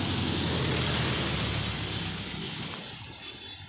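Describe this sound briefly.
A motorcycle engine passing close by on the street.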